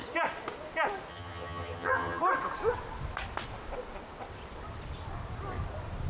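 A dog barking, a few short sharp barks that drop in pitch, then a run of yelps about two seconds in. Two sharp knocks follow just before three and a half seconds in and another near the end.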